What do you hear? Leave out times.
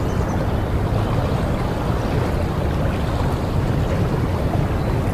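Steady rush of water from a waterfall and stream, an even roar heaviest in the low range, with no breaks or rhythm.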